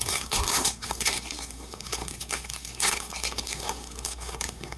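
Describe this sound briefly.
A foil trading-card pack wrapper (2021 Donruss Optic baseball) being torn open and crinkled by hand.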